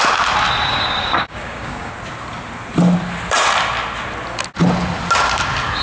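Softball batting practice against a pitching machine: about four sharp hits of a bat on softballs a second or two apart, each a short crack with a low thud, the clips cut off abruptly between swings.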